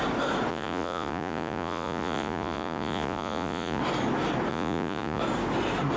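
A man gasping and wheezing for breath in quick, repeated ragged breaths, as if choking.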